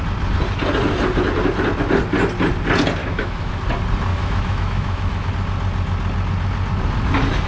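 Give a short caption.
International Harvester 986 tractor's diesel engine running steadily as the tractors creep forward, with a few louder stretches of clatter.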